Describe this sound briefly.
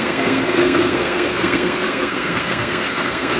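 Model train running on a layout: the electric motor of a V160 diesel locomotive model humming while its tank wagons roll over the track.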